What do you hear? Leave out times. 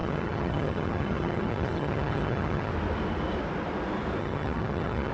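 Steady background traffic noise.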